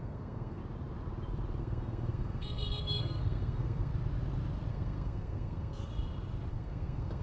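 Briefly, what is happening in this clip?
Road traffic from passing motorbikes and tuk-tuks, a steady low rumble.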